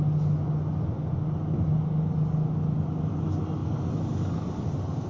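Cabin noise inside a moving electric city bus: a steady low hum over even road noise.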